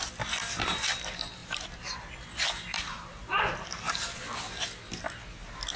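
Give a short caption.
Wet squelching and slapping of masala-coated fish pieces being handled by hand in a steel bowl, with irregular clicks as pieces knock the steel.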